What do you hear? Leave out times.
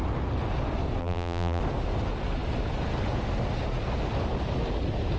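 Wind buffeting a GoPro's microphone held out of a moving car's window: a loud, steady rush with most of its weight in the low end.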